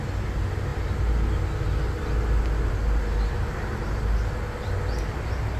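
Outdoor ambience dominated by a steady low rumble, with a few faint high chirps about four and a half seconds in.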